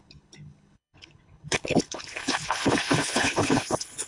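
Hot oil sizzling and crackling as fryums fry in a steel kadhai. It starts about one and a half seconds in, after a brief near-silence, as a steady hiss with many quick crackles.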